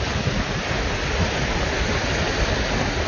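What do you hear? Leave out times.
Ocean surf washing ashore while wind buffets the microphone in uneven low gusts.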